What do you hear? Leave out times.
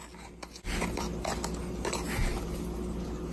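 Spoon and containers handled while measuring out sugar: rubbing and scraping with scattered clicks.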